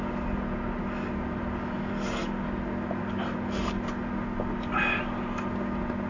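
An induction cooktop humming steadily at a low pitch, with a few brief scrapes and knocks of a wooden spoon stirring soup in a stainless steel pot.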